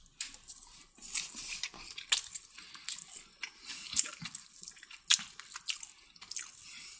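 A person chewing a mouthful of chicken kottu close to the microphone: irregular wet clicks and smacks of the mouth.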